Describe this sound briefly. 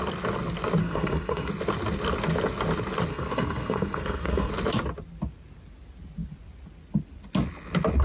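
Bosch front-loading washing machine in its main wash: the drum tumbles the wet laundry through the water with sloshing and light ticking.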